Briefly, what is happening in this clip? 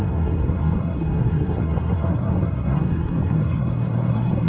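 Motorcycle engine running steadily under way, heard from the rider's seat.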